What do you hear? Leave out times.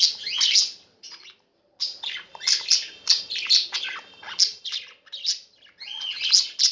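Budgerigars chirping and chattering in quick runs of short, sharp calls.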